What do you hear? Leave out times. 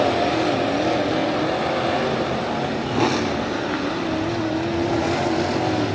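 A field of IMCA Modified dirt-track race cars running around the oval, their V8 engines blending into a wavering drone that swells and fades as the pack passes.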